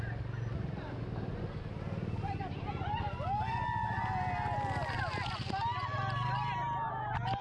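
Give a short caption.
A vehicle engine running steadily in road traffic.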